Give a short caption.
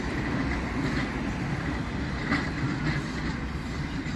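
Brisbane City Council FM Saloon electric tram 554 running along its track around a curve, a steady low rumble of wheels on rail that grows slightly louder as it approaches.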